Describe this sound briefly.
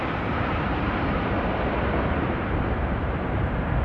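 Jet airliner engines.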